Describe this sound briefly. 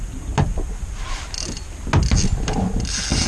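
Spinning reel being cranked and a fishing rod handled aboard a small boat, with scattered clicks and knocks against the hull.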